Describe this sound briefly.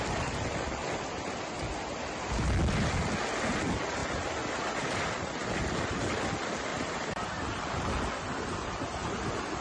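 Heavy rain pouring and splashing onto waterlogged stone paving, a loud steady hiss.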